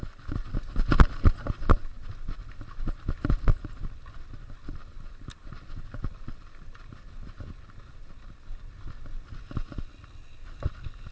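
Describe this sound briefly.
Mountain bike ridden fast over a bumpy dirt trail: a constant irregular clatter of knocks and rattles from the bike as it hits bumps, over a steady low rumble.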